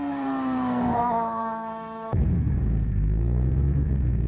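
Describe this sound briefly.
Racing sidecar outfit's engine slowing into the pit lane: a brief rush of wind at speed cuts off.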